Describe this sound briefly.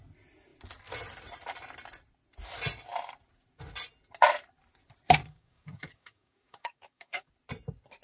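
Dog food being dished up in a stainless steel bowl: a spoon clinking and scraping against the bowl and an opened can of wet dog food, with kibble rattling in the bowl.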